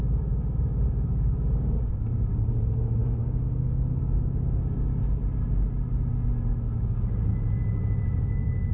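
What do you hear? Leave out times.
The LS1 V8 in a BMW E36 runs loud at low revs, heard from inside the cabin.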